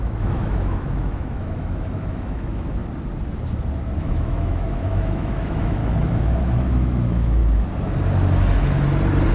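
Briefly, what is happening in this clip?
City street traffic: a steady rumble of passing vehicles.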